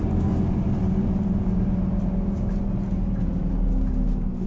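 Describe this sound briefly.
Scania K230 UB city bus with a ZF gearbox running under way.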